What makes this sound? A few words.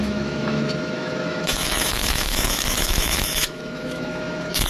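arc welding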